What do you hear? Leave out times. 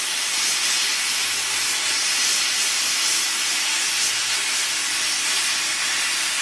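CNC plasma torch cutting and bevelling a large-diameter steel pipe: the plasma arc gives a loud, steady hiss.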